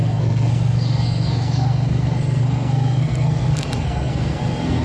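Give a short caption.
Steady low rumble of motor-vehicle engine noise.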